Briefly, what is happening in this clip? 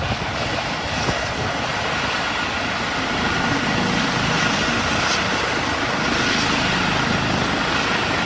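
Airbus EC135 helicopter's rotor and turbines running as it hovers, sets down on the pad and keeps running on the ground. In the first part it is an uneven, gusty rush.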